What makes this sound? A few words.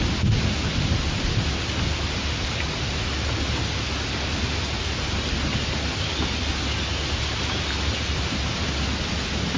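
rain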